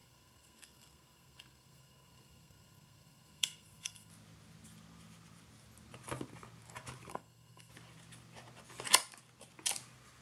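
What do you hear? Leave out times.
Hands handling a smartphone's retail packaging.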